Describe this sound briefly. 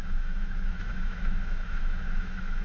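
A pickup truck towing an off-road trailer along a dirt forest track, heard from a camera mounted on the truck: a steady low rumble of engine, road and wind noise, with a few short sharp knocks.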